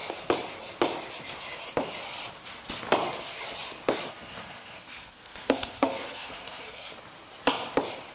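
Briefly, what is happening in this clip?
Chalk writing on a blackboard: irregular sharp taps and short scratchy strokes as the words are written, with brief pauses between them.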